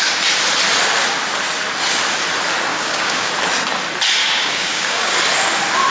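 Ice hockey play on an indoor rink: a steady rushing hiss of skate blades on the ice, with a sharper scrape or knock about three and a half seconds in.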